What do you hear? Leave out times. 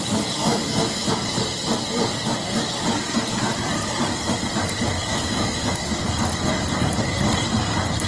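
Southern Railway S15-class steam locomotive No. 847 starting away.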